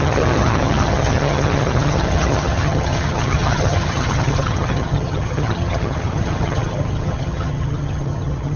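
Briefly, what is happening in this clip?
River water rushing over a shallow riffle around a kayak's bow, a steady loud hiss with a deep rumble beneath it, heard up close from a camera at water level.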